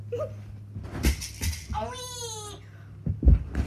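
A high, wailing voice whose pitch slides downward, with one long call about two seconds in and short calls around it. Sharp knocks and thumps come before and after it.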